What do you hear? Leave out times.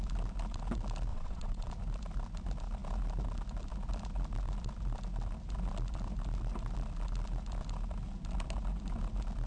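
Wind buffeting the microphone of a camera riding along a rough dirt trail, a loud steady deep rumble, with scattered rattles and knocks from the bumps of the track.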